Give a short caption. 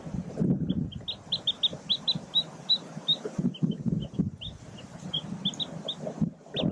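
Newly hatched mallard ducklings peeping: many short, high peeps in quick succession, pausing briefly now and then, over louder irregular low rustling and soft low sounds from the hen shifting on the nest.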